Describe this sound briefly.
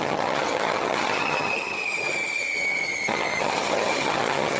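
Dozens of firework rockets shooting low along a street, a dense continuous hiss of burning propellant with several short falling whistles.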